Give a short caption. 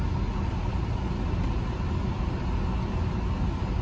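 Steady low rumble of a semi truck's diesel engine and drivetrain, heard from inside the cab as it rolls slowly.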